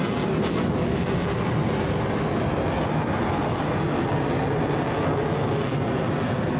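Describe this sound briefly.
Military jet aircraft flying over at an air show: loud, steady jet engine noise whose pitch slowly sweeps up and down as the aircraft pass.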